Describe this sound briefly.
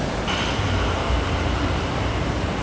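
Steady rushing noise of a flooded river's fast brown water.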